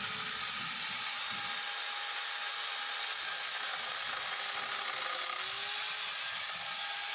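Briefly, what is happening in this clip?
Electric chainsaw with a 16-inch bar running without a break and cutting into a block of wood, its motor whine dipping slightly in pitch now and then as the chain bites.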